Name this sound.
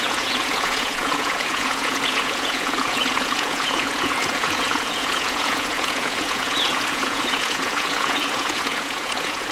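water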